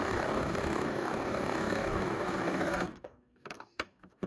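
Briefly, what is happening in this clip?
Bernina electric sewing machine running steadily at speed, stitching along a strip of fabric.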